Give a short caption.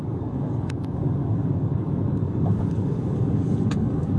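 Steady road and tyre noise with engine hum from a Haval Jolion crossover being driven, heard from inside the car.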